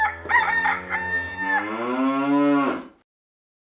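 A rooster crowing, then a long low moo from a cow whose pitch rises and falls. The sound stops suddenly about three seconds in.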